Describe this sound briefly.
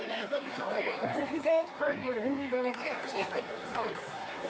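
Crowd chatter: many people talking over one another, with no single voice standing out.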